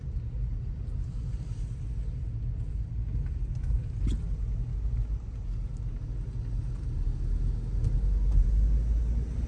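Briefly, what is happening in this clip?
Car's engine and tyre rumble heard inside the cabin while driving, with a few faint clicks.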